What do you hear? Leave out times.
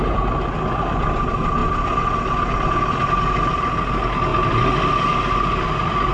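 Mercury Sea Pro outboard motor running steadily with its lower unit in a drum of water, the propeller churning the water. A steady high whine sits over the engine sound.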